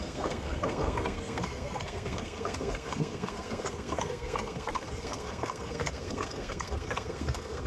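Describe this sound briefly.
Horse-drawn cart rolling along a paved lane: a steady rumble and rattle from the wheels and cart body, with many sharp, irregular clicks and clops from the cart and the horse's hooves.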